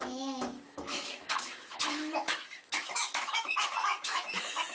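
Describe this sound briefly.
Baby laughing briefly.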